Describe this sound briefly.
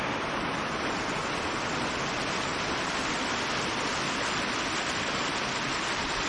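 Fast river current rushing over a shallow, rocky riffle: a steady, loud wash of water noise, with some irregular wind rumble on the microphone.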